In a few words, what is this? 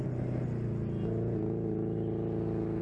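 motorcycle engine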